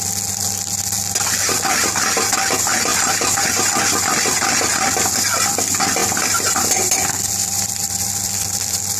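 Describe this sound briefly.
Egg fried rice sizzling steadily in a wok over a gas flame, with a utensil scraping and knocking against the wok in three bouts of rapid stirring.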